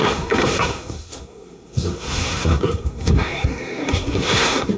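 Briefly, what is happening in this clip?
Cardboard boxes sliding and scraping on cabinet shelves as they are pushed into place, with light knocks from the things inside them. It comes in three spells of scratchy rustling.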